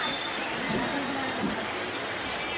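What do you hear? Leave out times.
Arriving passenger train hauled by a WAP-4 electric locomotive rolling slowly past.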